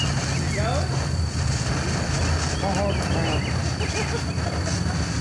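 Birds chirping over a steady low rumble, with a man laughing about two and a half seconds in; no blast.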